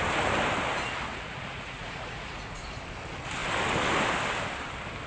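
Small sea waves washing around the swimmers in shallow water, with two swells of surf about three seconds apart. Wind rumbles on the microphone underneath.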